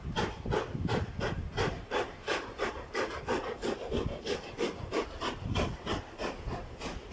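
Steam locomotive exhaust chuffing in a steady rhythm of about three beats a second as the engine works under steam.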